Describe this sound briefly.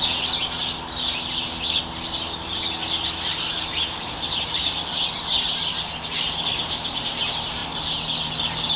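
Many small birds chirping at once, a continuous chatter of quick high chirps.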